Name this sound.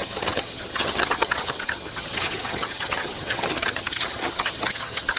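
spray can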